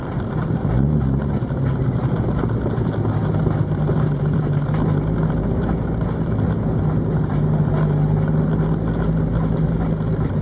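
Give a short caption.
Race car engine running at low revs, with a few brief rises in revs, heard at the open driver's window.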